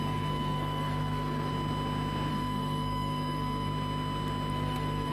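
Steady electrical hum and hiss with a thin steady high tone, no speech: open-line noise of a live TV broadcast feed while the reporter waits on air.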